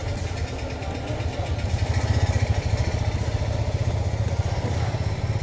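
Motorcycle engines idling close by, a steady low exhaust beat that pulses quickly.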